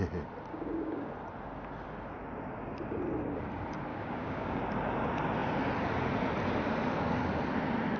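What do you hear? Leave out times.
Feral pigeons cooing: a male circling in his bow-and-coo courtship display.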